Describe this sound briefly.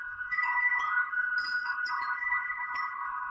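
Brass wind bell, a string of small bell-shaped brass cups, ringing as it sways.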